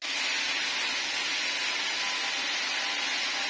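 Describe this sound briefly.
Sawmill's vertical band-saw headrig running: a loud, steady, even machine noise with no breaks.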